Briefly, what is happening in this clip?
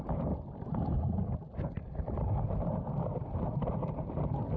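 Muffled underwater noise picked up through a camera's waterproof housing: water rushing and knocking against the case as it is moved among the fish in a submerged basket trap.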